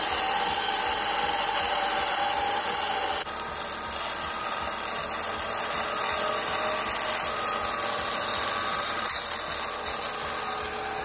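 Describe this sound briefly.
Band saw running and cutting a curve through 3/8-inch plywood, a steady sawing noise throughout.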